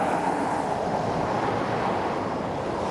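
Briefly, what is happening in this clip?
Embraer EMB 120 Brasilia's twin turboprop engines at takeoff power on the takeoff roll.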